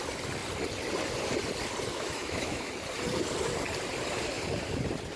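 Fast-flowing river water churning and splashing against a muddy bank: a steady rushing noise.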